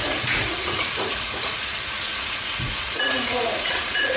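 Kitchen knife cutting potatoes on a wooden chopping board: a few sharp knocks, about half a second in and again near three seconds, over a steady hiss.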